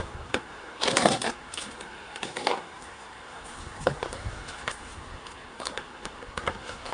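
Small plastic action figures clicking and clattering as they are picked up and set down on a plastic cutting mat: a run of light, irregular taps, with a denser burst of clatter about a second in.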